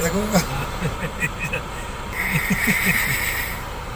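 People's voices, talking low and indistinct, inside a car over its steady low hum. A high buzzing sound comes in a little past halfway and lasts about a second and a half.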